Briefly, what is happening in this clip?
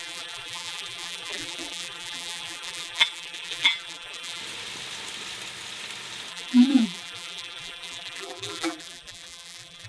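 Pork slices sizzling on an electric tabletop grill plate: a steady frying hiss.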